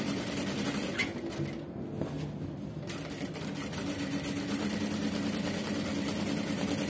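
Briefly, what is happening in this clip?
Industrial straight-stitch sewing machine stitching steadily, sewing bias tape onto fabric.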